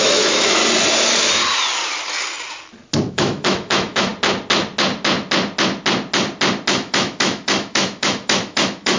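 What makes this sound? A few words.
drill, hammer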